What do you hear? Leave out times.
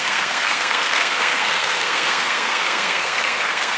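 Audience applauding.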